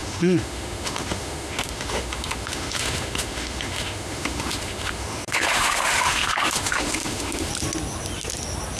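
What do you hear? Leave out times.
A wet cast net and freshly caught fish being handled by hand: scattered rustles, taps and flaps.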